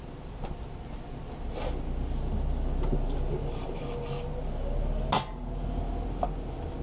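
Short hisses of a spray-paint can into a cap and a sharp tap about five seconds in, over a low tractor engine rumble that swells from about one and a half seconds in, its pitch slowly rising.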